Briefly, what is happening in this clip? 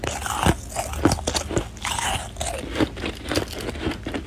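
Packed snow being bitten and chewed close to the microphone.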